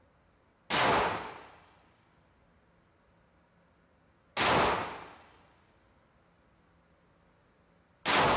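Three slow, deliberate shots from a Taurus PT111 G2 Millennium 9mm pistol, about four seconds apart. Each is a sharp crack with a short echoing tail off the indoor range's walls.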